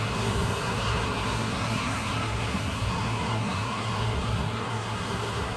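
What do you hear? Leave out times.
John Deere combine harvesting oats: the engine and threshing machinery run with a steady droning hum that fades slowly as the machine moves away.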